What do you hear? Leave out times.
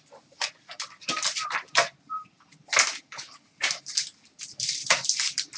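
Sealed trading-card boxes being unwrapped and opened by hand: crinkling rips of plastic wrap and cardboard, with taps and rustles as the boxes and packs are handled.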